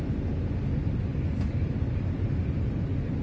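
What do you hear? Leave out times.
Steady low rumble of a passenger ferry under way, its engine drone mixed with the rush of water and air.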